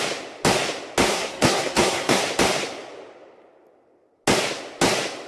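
AK-47 rifle firing 7.62×39 mm rounds semi-automatically: seven shots in a quick, quickening string, a pause of nearly two seconds, then three more, each shot trailing off in echo.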